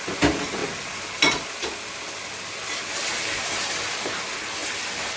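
Two sharp knocks against a steel pot about a second apart, the second with a short metallic ring, then a wooden spoon stirring a sizzling tomato and onion mixture, with a steady frying hiss.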